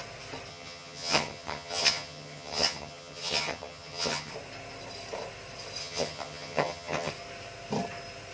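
Chef's knife chopping a green capsicum on a plastic cutting board: faint knocks of the blade on the board, irregular, about one or two a second.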